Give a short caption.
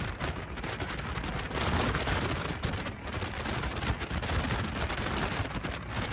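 Wind buffeting the microphone and water rushing along the hull of a boat running at speed, a loud, gusting roar that swells and eases.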